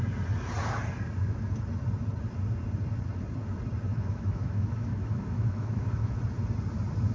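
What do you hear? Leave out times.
Car driving along a paved road, heard from inside the cabin: a steady low rumble.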